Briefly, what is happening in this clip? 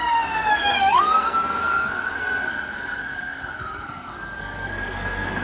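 Emergency vehicle sirens over a steady traffic rumble.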